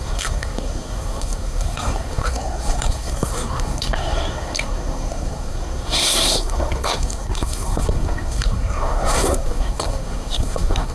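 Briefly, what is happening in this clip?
Close-up mouth sounds of a person eating creamy instant noodles and enoki mushrooms: steady chewing with many short wet clicks and smacks, and a few longer slurps of noodles.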